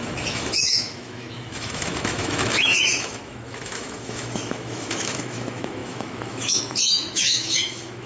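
Lovebirds flapping their wings in a wire cage, in short bursts: one about a second in, another around three seconds, and a quick cluster of four near the end.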